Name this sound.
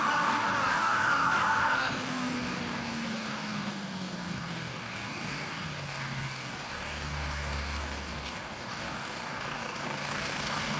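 fire engine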